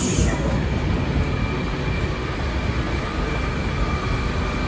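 Steady running noise of a C14 metro train standing at an underground platform with its doors open, with a high hiss that dies away about half a second in.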